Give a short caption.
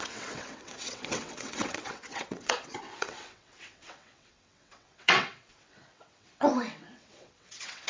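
A knife cutting through clear plastic packing tape on a cardboard shipping box, with the tape tearing and crackling in repeated bursts.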